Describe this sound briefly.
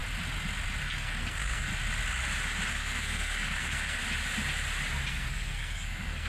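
Tractor engines running steadily: a low drone under an even hiss of machinery, which swells briefly a couple of times.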